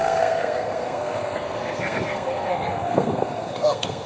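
Outdoor crowd chatter, with a steady droning hum that fades out during the first second.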